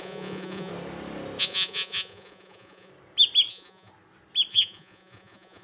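Ashy drongo calling: four harsh notes in quick succession, then two pairs of short, clear notes about a second apart, over a low hum that fades early on.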